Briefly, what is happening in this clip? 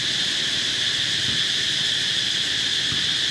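A steady, high-pitched insect chorus droning without a break, with a few faint knocks underneath.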